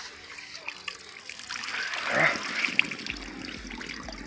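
Water trickling and dripping from a wet carp weigh sling as it is lifted on a hanging dial scale, with a few small clicks of the sling and hook.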